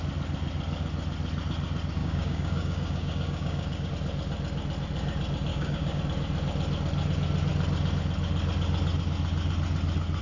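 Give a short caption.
A 1969 Chevy pickup's V8 engine idling steadily after being started by a remote automatic starter.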